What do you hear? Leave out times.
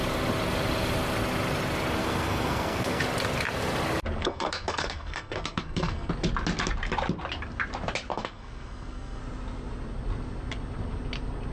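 A car tyre rolling over hard plastic toy soldiers and toy vehicles on asphalt, the plastic cracking and snapping in clusters, over the car's running engine.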